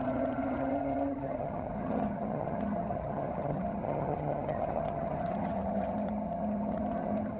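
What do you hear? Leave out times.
Lotus Exige 360 Cup's supercharged 3.5-litre V6 heard from inside the cabin at rally-stage pace, its pitch climbing under throttle and dropping sharply several times as the driver lifts or shifts.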